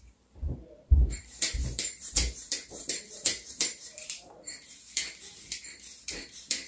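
Quick repeated clicking puffs, about three a second, from a hair-building-fibre bottle's applicator nozzle pressed again and again to puff fibres onto the scalp. A few soft low thumps come in the first two seconds or so.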